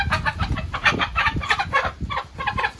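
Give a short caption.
Chickens clucking and squawking in two long, loud stretches of rapid calls, with quieter clucking between and after them. A single sharp click comes late on.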